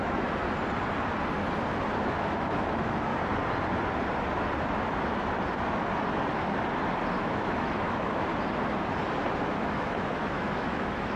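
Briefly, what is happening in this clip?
Jet aircraft engine noise: a loud, steady rush that slowly grows fainter.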